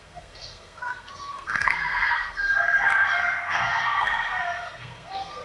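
A faint, drawn-out animal call lasting about three seconds, starting a little under two seconds in, with a few soft clicks.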